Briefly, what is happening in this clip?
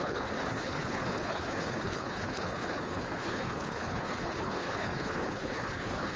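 Steady rush of wind and motor-and-propeller noise from an R/C flying wing in flight, picked up by the onboard 808 #16 keychain camera's microphone. It swells slightly a few times as the plane banks and speeds up.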